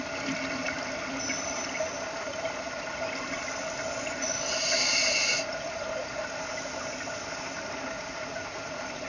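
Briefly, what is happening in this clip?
Underwater sound of scuba divers breathing through regulators: muffled bubbling and hissing of exhaled air.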